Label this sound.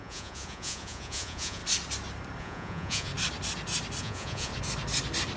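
rubbing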